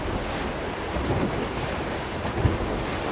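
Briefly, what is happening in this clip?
Archimedes screw hydroelectric turbine turning in a river, water rushing and churning out at its outfall, with a regular splash repeating as it turns.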